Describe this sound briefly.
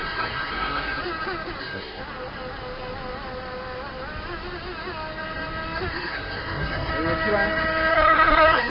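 Radio-controlled model boat's motor whining as it runs across the water, its pitch shifting up and down with throttle and turns.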